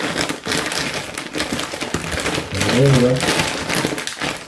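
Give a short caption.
Clear plastic mushroom grow bag crinkling continuously as it is folded and pressed down to squeeze the air out.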